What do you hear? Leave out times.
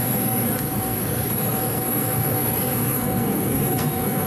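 Steady drone of airport ramp machinery at the gate, heard from inside a jet bridge: a constant hum carrying a steady mid-pitched tone and a thin high whine.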